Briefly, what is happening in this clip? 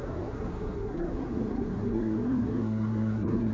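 Suzuki Swift Sport's 1.6-litre four-cylinder engine heard from inside the cabin while driving, its pitch slowly rising under power.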